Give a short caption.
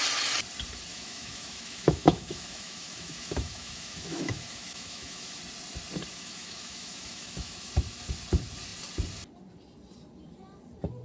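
Chicken tikka pieces sizzling as they fry in a pan.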